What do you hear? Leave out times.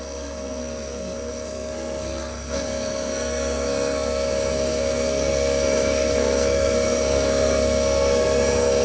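CNC milling machine running, its spindle driving an end mill through a connecting-rod blank with a steady whine.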